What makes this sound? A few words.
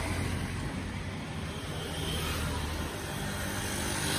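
vehicle engine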